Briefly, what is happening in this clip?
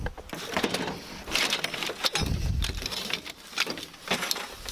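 Scrap metal clanking, knocking and scraping as pieces are shifted and dragged out of a snow-covered pickup bed, with several low thumps.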